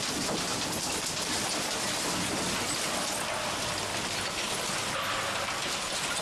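Industrial waste mixer running, refuse tumbling and clattering inside it over a steady low machine hum, as the pre-treated waste is blended; the rattling eases a little about halfway through.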